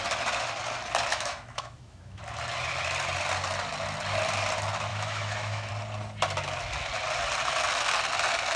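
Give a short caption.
Small toy RC car's electric motor and gears whirring and rattling as it drives over rough concrete.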